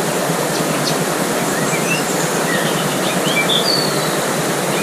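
Steady rush of water flowing at a river weir, with small birds chirping and whistling now and then from about a second in.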